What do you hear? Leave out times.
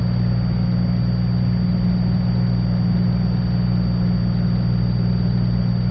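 Cessna 182 Skylane's piston engine and propeller running steadily at full takeoff power during the takeoff and initial climb, a constant deep drone with a thin steady high whine above it.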